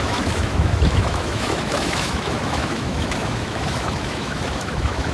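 Ocean surf washing on a sandy beach, a steady rushing noise, with wind gusting on the microphone in low rumbles.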